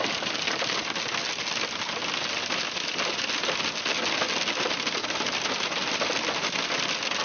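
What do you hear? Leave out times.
Hail and heavy rain drumming on a car's roof and windshield, heard from inside the cabin as a dense, unbroken patter of countless small impacts at a steady level.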